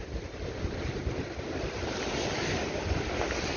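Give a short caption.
Wind buffeting the microphone with the wash of sea waves around a small fishing boat.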